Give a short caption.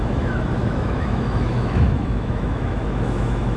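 Steady rumble of a steel launch roller coaster's train on its track as it slows and comes to rest between launches.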